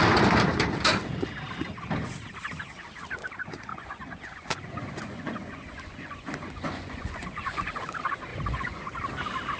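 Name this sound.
chicken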